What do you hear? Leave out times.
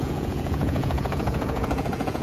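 Light helicopter with a two-bladed main rotor running, its engine and rotor giving a steady drone with a rapid, even blade beat.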